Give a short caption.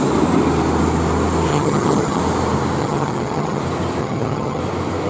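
Six-cylinder diesel engine of a Hino FM260Ti LPG tanker truck pulling away under load.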